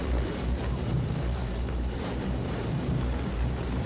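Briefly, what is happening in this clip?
All-weather lifeboat's engines running steadily under way, with wind and sea noise over them.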